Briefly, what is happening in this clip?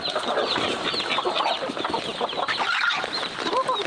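A large flock of chickens and domestic ducks calling over one another, with hens clucking and ducks quacking in a dense, continuous din while they are fed.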